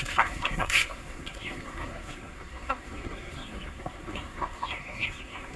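Several chickens making soft clucks and short high calls, scattered through, with a couple of soft knocks about half a second in.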